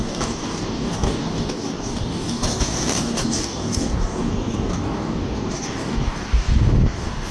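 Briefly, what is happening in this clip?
Plastic mailer bag crinkling and crackling as it is handled and opened.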